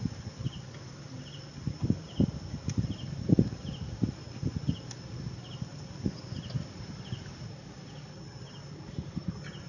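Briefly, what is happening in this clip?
Outdoor ambience.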